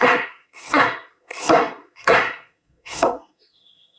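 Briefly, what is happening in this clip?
Kitchen knife chopping fresh ginger on a cutting board.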